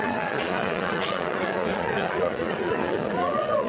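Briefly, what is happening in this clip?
Audience in a large hall talking among themselves, many voices overlapping at once.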